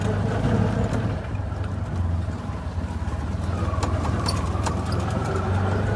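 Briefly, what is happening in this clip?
Engine of a four-stroke auto-rickshaw (a three-wheeled CNG taxi) running steadily, heard from inside its open cab, with frequent knocks and rattles from the body as it rides over a rough dirt road.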